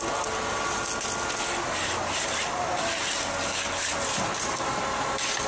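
Construction machinery running steadily, with repeated scraping and clattering over it.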